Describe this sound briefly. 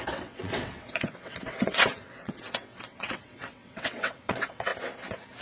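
Handling noise from a trading-card box being set up and opened: irregular clicks, taps and rustling of cardboard and packaging, with the camera knocked about as it is moved.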